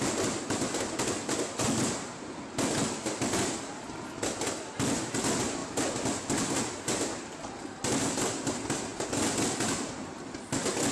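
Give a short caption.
Aerial firework shells bursting in quick succession: a continuous, dense run of sharp cracks and bangs with no pause.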